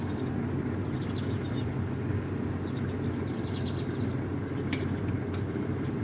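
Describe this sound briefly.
Bitter gourd being stir-fried in a stainless steel wok, stirred with a wooden spatula: on and off bouts of light scraping and crackle. Under it runs a steady low hum.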